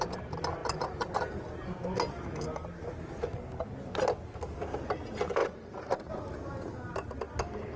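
Small metal clicks and ticks at irregular intervals, a few of them sharper, as the small screws holding a panic exit device's metal head cover are worked out with a hand screwdriver and the parts are handled.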